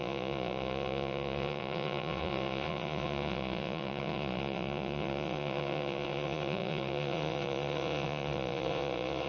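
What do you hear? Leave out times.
An F450 quadcopter's four brushless motors and propellers in flight, heard from the camera on its own frame as a loud, steady hum.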